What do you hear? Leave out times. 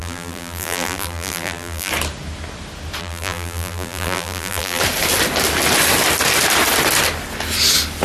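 Rustling and handling noise of clothes and fabric moved about close to the microphone.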